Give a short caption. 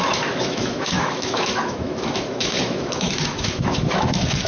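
A Doberman and a pit bull play-fighting: dog play noises with constant scuffling and many quick, irregular clicks, like claws on a hardwood floor.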